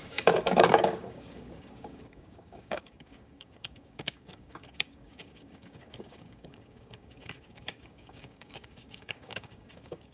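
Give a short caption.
Gloved hands tucking a wire into a plastic bracket along the engine-bay cowl: scattered clicks and taps of plastic.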